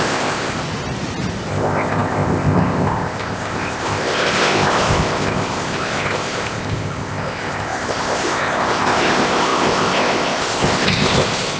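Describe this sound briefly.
Small waves breaking and washing up a sandy beach.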